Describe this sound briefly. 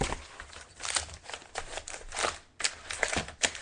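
A trading card box being handled and the foil wrapper of the card pack inside crinkled and torn open by hand: a run of irregular crackling rustles.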